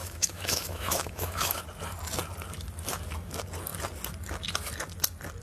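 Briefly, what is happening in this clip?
Close-up eating sounds of pan-fried pork large intestine being bitten and chewed: a dense, irregular run of sharp clicks and crunches, over a steady low hum.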